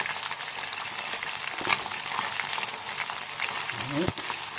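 Batter-coated lòng tong, small freshwater fish, deep-frying in a pot of hot oil: a steady sizzle full of small crackles, with wooden chopsticks stirring the fish in the oil.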